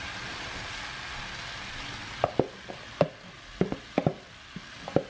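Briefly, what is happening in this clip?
Fish and sliced bell peppers sizzling in butter in a nonstick skillet.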